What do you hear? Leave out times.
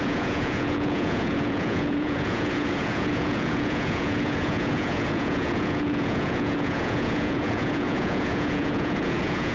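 Weaving looms running in a weaving shed: a loud, steady mechanical din with a constant hum underneath.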